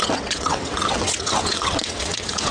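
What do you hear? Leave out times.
Close-up wet chewing and mouth smacking of soft steamed pork skin, a rapid run of short clicks.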